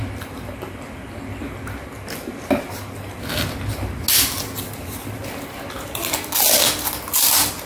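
Close-miked eating sounds: a person chewing a mouthful of rujak cingur and lontong. There is a sharp click about four seconds in, and two short, loud noises near the end as a torn piece of lontong goes into the mouth.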